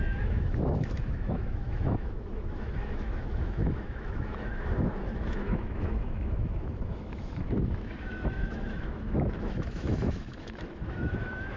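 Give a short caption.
Wind buffeting the microphone of a mountain bike riding fast down a dirt singletrack, with the tyres rolling over the dirt and the bike rattling and knocking over bumps, plus a few faint short squeaks.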